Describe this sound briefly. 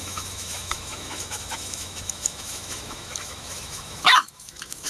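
Labrador dogs at play giving short, sharp play barks.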